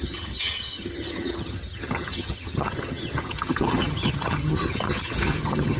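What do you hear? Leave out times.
Cattle mooing.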